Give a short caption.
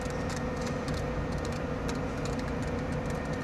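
Metal lathe running steadily with a rubber roller spinning between centres: a constant machine hum with several steady whining tones.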